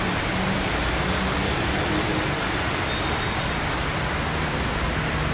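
Steady rushing noise of traffic on a flooded street: vehicles driving through standing floodwater, with a low engine hum that comes and goes.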